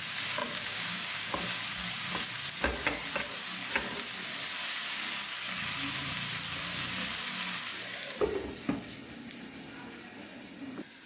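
Chopped common purslane leaves sizzling in oil in a non-stick frying pan while a spatula stirs them, scraping and tapping the pan now and then. A couple of louder knocks come about eight and a half seconds in, after which the sizzle grows fainter, and the sound stops suddenly near the end.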